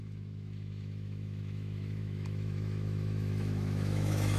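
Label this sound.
go-kart engine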